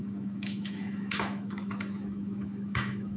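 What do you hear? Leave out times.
Plastic Lego pieces clicking and tapping as they are handled and pressed together: a scattering of separate sharp clicks over a steady low hum.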